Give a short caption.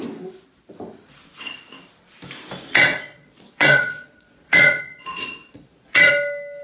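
Hammer strikes on steel foundation pier hardware: about six sharp metal-on-metal clanks, irregularly spaced, each ringing briefly, with a few lighter knocks between them.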